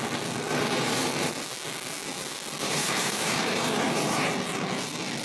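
Loud, steady jet-engine roar.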